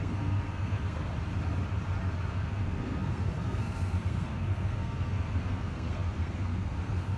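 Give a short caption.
Steady low hum of road traffic and a running vehicle engine.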